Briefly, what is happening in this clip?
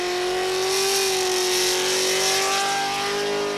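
Commodore ute's engine in a burnout, held at high revs for long stretches over the noise of spinning tyres. The revs dip and climb back a few times.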